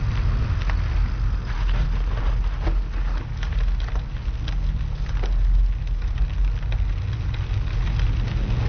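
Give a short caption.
Steady wind rumble on a bicycle-mounted action camera's microphone while riding, over the crackle of studded winter tyres rolling on snow and ice.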